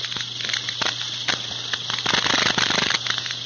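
Irregular crackling clicks and rustles of handling noise on a phone's microphone, over a steady hiss.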